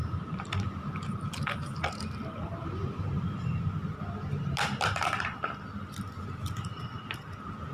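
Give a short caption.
A light plastic plate clattering and tapping on stones, in a few sharp clicks.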